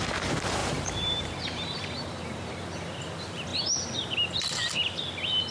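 Small birds chirping in short high notes over a soft outdoor hiss, with a brief rustling swish at the start and a sharp click late on.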